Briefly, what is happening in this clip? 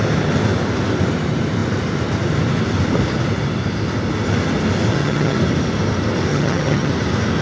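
A heavy 4,200-tonne freight train of wagons loaded with steel slabs rolling past close by.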